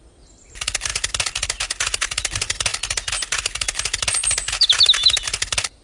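A rapid, even run of dry clicks that starts about half a second in and stops abruptly about a second before the end, with a few faint high chirps in the middle. A short, loud gliding sound comes right at the end.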